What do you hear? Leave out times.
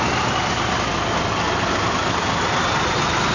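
English Electric Class 37 diesel locomotives working hard under power, heard from a carriage window behind them.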